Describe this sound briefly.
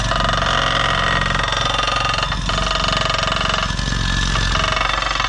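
Homemade electric vibrating plate compactor running steadily as it packs down loose asphalt crumb, the steel plate rattling over the gravelly surface.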